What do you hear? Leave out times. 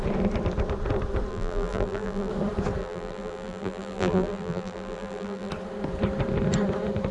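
Swarm of wasps buzzing around their opened nest, a steady drone, with low rumble and scattered clicks.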